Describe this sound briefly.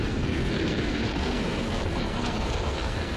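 Rushing wind buffeting the microphone of a mountain bike rider's camera, mixed with the rumble and rattle of the bike rolling down a dirt trail.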